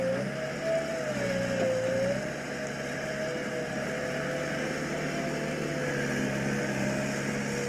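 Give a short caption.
Gehl 6635DXT skid steer's engine running steadily as it works.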